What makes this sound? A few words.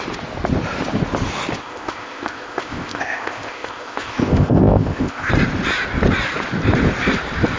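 footsteps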